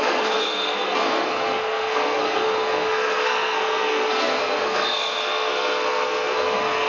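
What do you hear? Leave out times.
Steel drum seam welding machine running as it welds the seam of a drum shell: a steady hum over continuous mechanical noise.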